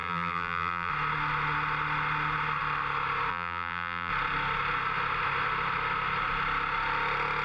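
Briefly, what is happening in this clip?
Motorcycle engine running hard around a racetrack, its pitch rising and falling with the throttle through the corners and down the straight, with wind rushing over the fork-mounted camera.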